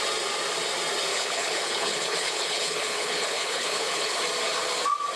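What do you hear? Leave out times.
Narrow-gauge steam tank locomotive letting off steam: a loud, steady hiss that runs on unbroken.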